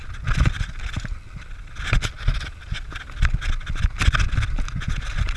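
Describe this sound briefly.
Mountain bike ridden fast down a dirt forest trail: wind buffeting the camera microphone, tyre noise on the dirt, and the bike rattling with frequent sharp knocks over bumps.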